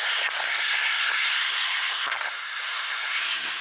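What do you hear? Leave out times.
Freight train rolling past at a distance.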